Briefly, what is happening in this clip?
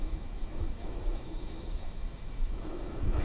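Insects chirping steadily, high-pitched.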